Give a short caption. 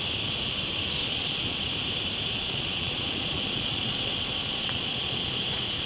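A steady, high-pitched chorus of insects.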